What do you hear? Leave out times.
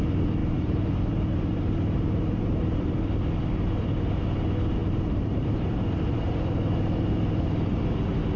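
Harley-Davidson Fat Boy Lo's V-twin engine running steadily under way. Its pitch climbs slightly.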